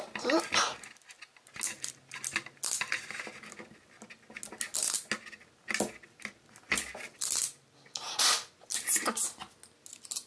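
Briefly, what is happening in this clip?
Short clicks, knocks and rustles of a plastic vacuum cleaner housing and its wiring being handled on a table.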